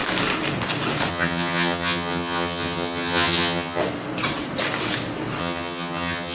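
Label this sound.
food wrapper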